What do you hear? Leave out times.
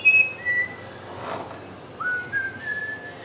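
A person whistling a tune.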